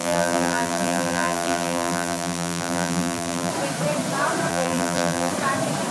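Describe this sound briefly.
Water-wheel-driven workshop machinery running: the wheel turning with water splashing, and the overhead line shaft, pulleys and belts giving a steady mechanical running noise with a couple of steady high whining tones.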